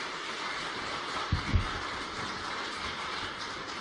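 Audience applauding steadily, with two low thumps about halfway through.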